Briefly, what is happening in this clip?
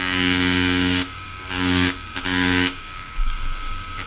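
Pen-style cartridge tattoo machine at 7 volts with a medium beveler tip, its needle hammering leather to bevel a carved line.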